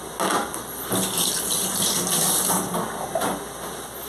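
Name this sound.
water tap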